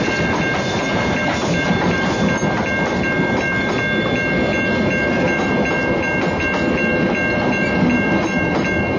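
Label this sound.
steam train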